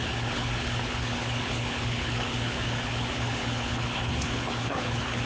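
A steady machine hum with a low throb pulsing about four times a second, and one short sharp click about five seconds in.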